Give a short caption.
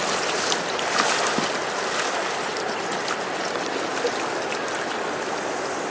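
Steady rush of a shallow river running over stones, with a few short splashes of people wading and hauling ropes in the water.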